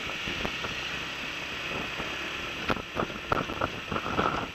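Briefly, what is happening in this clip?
Riding noise from a camera mounted on a moving scooter: wind rushing and buffeting against the microphone, with the rumble of the ride beneath.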